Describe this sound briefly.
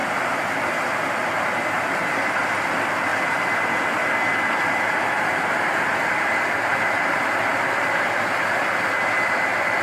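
Case IH combine harvester cutting corn with an OMBU CM 2020 corn header: the engine, threshing rotor and header run as one steady mechanical noise with a steady high whine, growing gradually louder.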